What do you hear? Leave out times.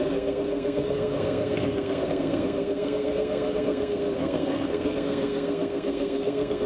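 A racing go-kart's motor running under load through a lap, its pitch rising and falling with speed.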